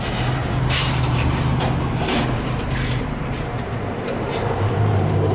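A few sharp metal clinks and knocks as a bolt and parts are worked into the metal housing of a Grasshopper snow blower attachment, over a steady low hum that grows louder near the end.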